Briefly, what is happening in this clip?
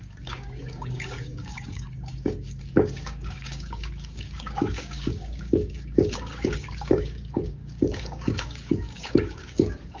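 Hands scrubbing dried fish in a metal basin of water, washing off its preserving salt: irregular splashing and dripping.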